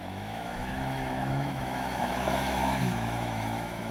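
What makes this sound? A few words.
ATV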